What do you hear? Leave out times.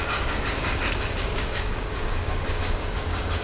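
Model train running on the layout.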